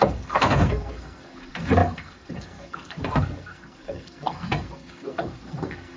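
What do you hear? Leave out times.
Water slapping and knocking against the hull of a small aluminium boat in irregular knocks and splashes.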